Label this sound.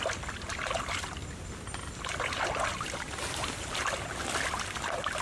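water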